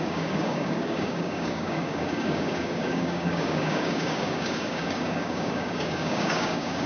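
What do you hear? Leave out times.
Freight train of CSX autorack cars rolling past, a steady noise of steel wheels on rail that goes on without a break.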